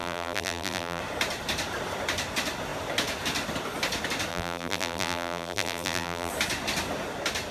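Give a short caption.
Diesel-hauled container freight train running through at speed.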